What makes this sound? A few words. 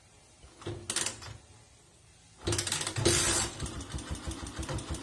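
motorcycle engine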